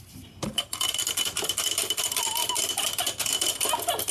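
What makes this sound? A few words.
toy rattle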